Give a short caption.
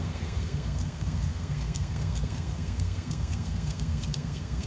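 Hand grooming shears snipping a poodle's fluffy leg hair: many faint, quick snips at an uneven pace over a low steady hum.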